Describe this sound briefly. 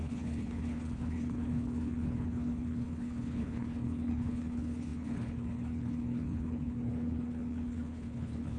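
ODB LCT650 truck-mounted leaf vacuum running steadily.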